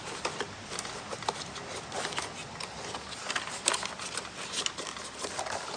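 Cardboard box being handled and turned over by hand: scattered light knocks, taps and rustles.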